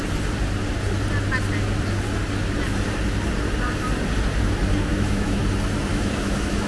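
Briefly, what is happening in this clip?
Steady low hum of an airport terminal hall, with faint distant voices now and then.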